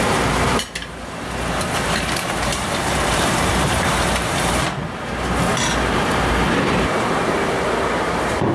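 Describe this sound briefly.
Crab claws and sauce being scooped and scraped out of a stainless frying pan onto a plate: a metal spoon clinking and scraping against the pan.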